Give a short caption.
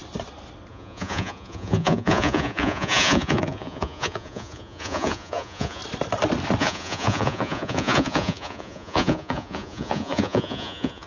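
Cardboard shoe boxes being handled and crushed underfoot on concrete.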